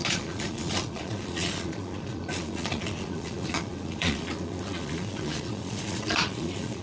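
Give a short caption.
Kitchen work while cooking: a handful of sharp clicks and knocks from dishes and utensils being handled, spaced irregularly over a steady low hum.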